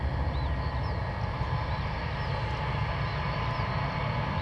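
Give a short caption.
Distant aircraft engine running with a steady whine over a low rumble.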